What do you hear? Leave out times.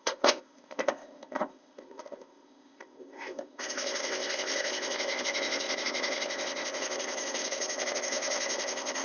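A diamond whetstone on a Ruixin Pro RX 008 guided-arm sharpener grinds steadily back and forth along a steak knife's steel edge.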